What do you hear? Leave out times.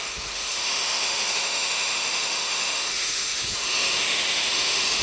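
Biax power scraper running, its reciprocating blade scraping a crosshatch pass into the ground cast-iron ways of a metal planer base. The noise rises and falls a little with the strokes.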